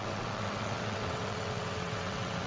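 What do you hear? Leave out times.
Mobile crane's diesel engine running steadily under load while holding a suspended steam locomotive.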